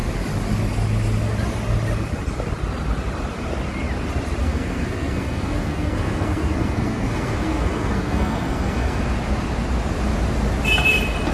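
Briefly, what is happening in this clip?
City street traffic: a steady low rumble of road traffic.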